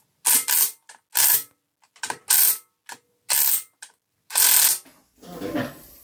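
A hand ratchet worked in short strokes: about seven quick bursts of clicking at uneven intervals, the last one a little longer, then a fainter rustle near the end.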